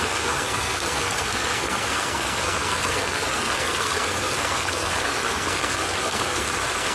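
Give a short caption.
Shallow rocky stream flowing steadily over stones and small drops.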